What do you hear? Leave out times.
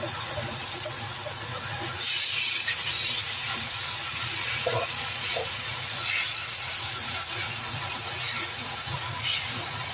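Beef, bean sprouts and chives sizzling in a hot wok as they are stir-fried.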